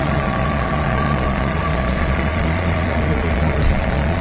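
Air-conditioning plant of a railway sleeper coach running, heard from inside the compartment: a steady drone with a deep hum and a few constant whining tones.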